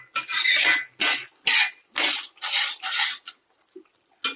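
A steel ladle stirring thick, wet gravy in a metal kadai. It scrapes against the pan in short strokes about twice a second, with a few sharp metal knocks, then stops.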